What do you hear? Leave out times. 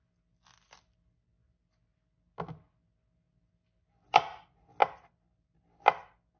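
Chef's knife slicing a banana on a wooden cutting board.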